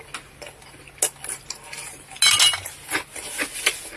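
Chopsticks set down against a small stainless steel bowl: a quick cluster of sharp clinks about halfway through, amid a few faint small clicks.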